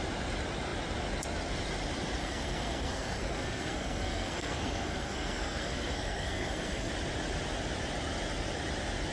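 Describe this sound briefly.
Steady outdoor background noise, a low rumble under an even hiss.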